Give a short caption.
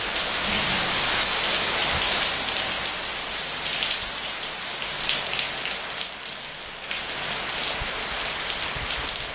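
Heavy rain falling steadily, a dense, even hiss of rain on surfaces.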